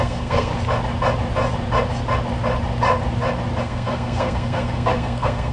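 Female Cane Corso panting in quick, regular breaths with her mouth open, while in labor between deliveries of her puppies.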